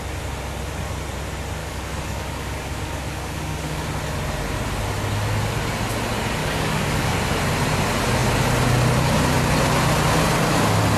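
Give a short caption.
Single-car diesel railcar drawing up and passing at close range.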